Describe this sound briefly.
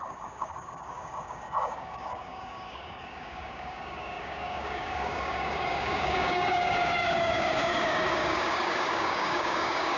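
Diesel freight locomotive approaching and passing close by.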